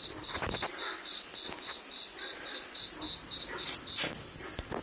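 A cricket chirping at an even pace, about three chirps a second, falling silent near the end, with a few soft knocks and one sharp click.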